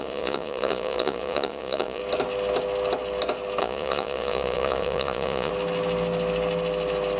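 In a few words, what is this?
fly cutter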